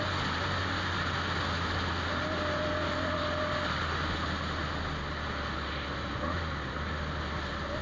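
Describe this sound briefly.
Quad bike engine running as it is ridden along a dirt track, its pitch rising and falling with the throttle.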